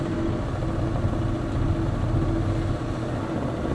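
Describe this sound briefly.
Chimney cake oven running: a steady mechanical hum with a held low tone from the motor-driven spits turning the dough over the electric heater.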